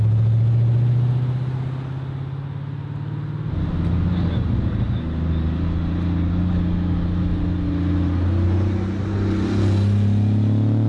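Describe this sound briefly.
Sports car engines accelerating away one after another, loud and close.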